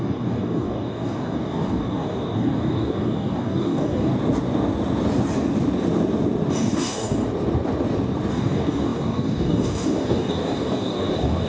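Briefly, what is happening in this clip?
Class 380 electric multiple unit pulling slowly into the platform, its running noise growing steadily louder as it nears, with a thin steady high whine.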